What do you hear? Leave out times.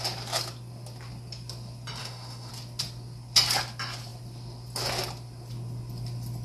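Short scrapes and rustles of a knife spreading butter over naan bread and the bread being handled in a glass baking dish.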